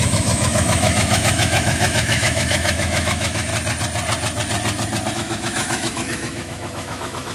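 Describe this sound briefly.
ALCo WDG3A diesel locomotive hauling a passenger train approaches and passes, its engine's low throbbing rumble growing steadily louder.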